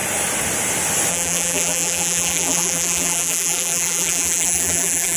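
Steady, loud rushing aircraft noise with a high hiss, with wind buffeting the microphone.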